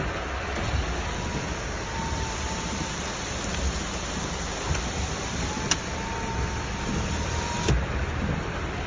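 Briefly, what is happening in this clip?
Heavy rain on a moving car, heard from inside the cabin.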